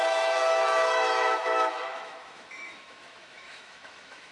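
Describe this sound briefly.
Diesel locomotive's air horn gives a short blast.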